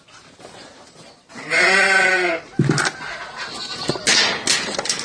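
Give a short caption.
Goats bleating.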